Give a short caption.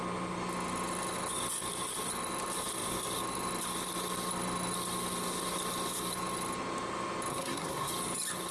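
Milling machine spindle running steadily while a body drill cuts into a metal bar.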